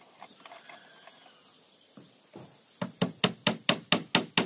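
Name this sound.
hammer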